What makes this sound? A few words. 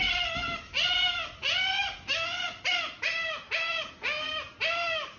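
otter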